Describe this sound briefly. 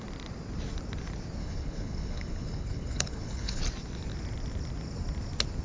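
Wind rumbling on the microphone over a steady high insect buzz.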